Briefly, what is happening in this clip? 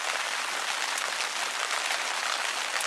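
Stormy weather.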